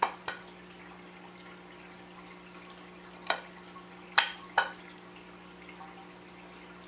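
Metal torque converter parts clinking and knocking as they are handled and fitted together by hand: a few quick light clicks just after the start, then three sharper knocks around the middle and a faint one near the end.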